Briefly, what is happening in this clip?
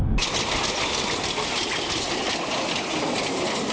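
Soundtrack of a video artwork.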